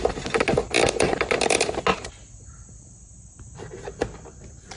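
Ratcheting wrench clicking as it turns out an 8 mm bolt, with metal taps. The clicking stops about two seconds in, leaving only faint handling ticks.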